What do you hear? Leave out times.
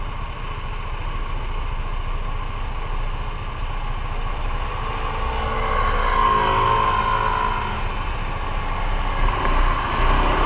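Motorcycle engine running at low speed in slow city traffic: a steady low rumble with road and traffic noise.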